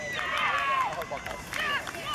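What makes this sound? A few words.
cheering voices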